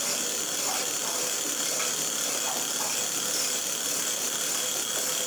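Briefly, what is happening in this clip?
Electric bike's rear hub motor spinning the lifted rear wheel under throttle: a steady electric whine with an even whir, running without problems.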